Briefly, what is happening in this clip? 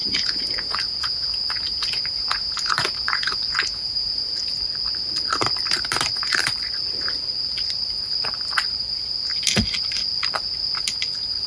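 Grey cat eating dry kibble from a wooden tray: faint, scattered crunches and clicks as it chews.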